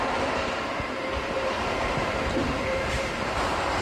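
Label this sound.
fan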